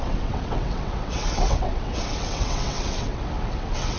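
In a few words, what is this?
spray can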